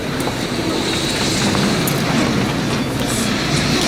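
Steady, indistinct room noise of a crowded function room: a low murmur of people and movement, with a faint steady high whine.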